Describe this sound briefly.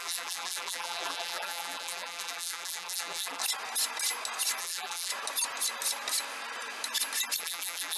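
Hand file shaping a hickory knife or spatula handle.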